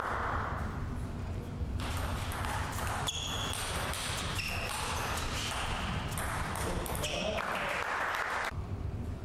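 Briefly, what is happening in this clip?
Table tennis rallies: the celluloid ball clicking off rubber-faced rackets and the table in quick, irregular runs of short sharp knocks, with pauses between points.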